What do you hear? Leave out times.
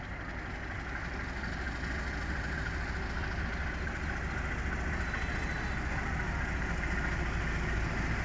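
Diesel locomotive engine running as the train pulls out and rolls slowly toward the listener. It is a deep, steady rumble that grows gradually louder as the locomotive approaches.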